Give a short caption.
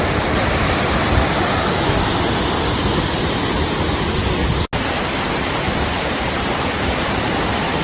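Steady rush of water from a rocky mountain stream's cascades and pools, an even hiss with a deeper rumble in places, cut off abruptly for an instant several times as short clips are joined.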